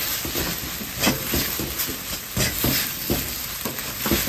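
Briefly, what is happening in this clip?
Fried rice sizzling in a wok while a spatula stirs, scrapes and tosses it, with frequent small clicks of the spatula against the pan.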